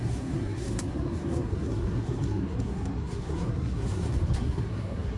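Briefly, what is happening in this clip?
Steady low rumble of a running vehicle engine, with a few faint clicks.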